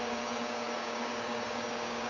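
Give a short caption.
Steady whirring hum of a homemade induction heater and its cooling fan running under load while heating an iron billet to a bright orange glow. Several steady tones sit within the whir, which stays even throughout.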